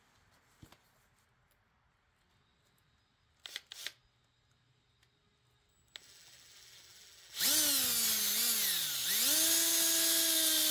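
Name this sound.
drill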